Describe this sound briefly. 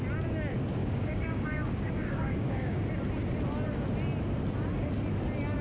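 Steady, loud drone of a propeller jump plane's engine heard inside the cabin in flight, with no change in pitch or level.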